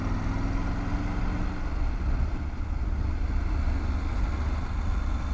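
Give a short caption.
Triumph Tiger 900 GT Pro's three-cylinder engine running as the motorcycle rides along, under a heavy low rumble of wind on the microphone.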